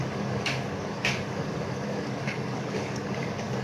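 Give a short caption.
Steady hum of an induction cooktop's cooling fan.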